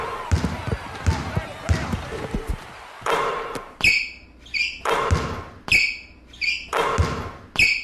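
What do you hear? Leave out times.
Basketball dribbling on a hardwood court, a run of sharp bounces, with short high sneaker squeaks and voices underneath.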